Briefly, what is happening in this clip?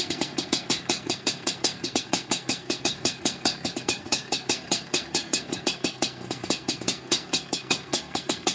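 1987 Suzuki LT500R Quadzilla's 500 cc two-stroke single idling through an FMF Fatty expansion chamber and Powercore silencer.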